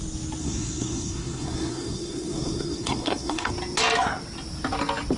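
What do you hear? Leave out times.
Electric mobility scooter running over bumpy grass.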